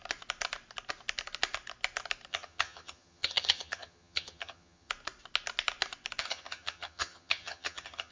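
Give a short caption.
Typing on an IDOBAO ID80 75% mechanical keyboard fitted with Gateron Yellow KS3 linear switches, PBT Cherry-profile keycaps and EVA foam for sound dampening. The keystrokes come in a rapid run, broken by a few brief pauses.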